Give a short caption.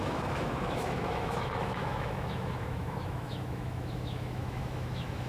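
Steady low hum of a ship's engine under a continuous wash of wind and water noise, heard from on board a vessel out on the water.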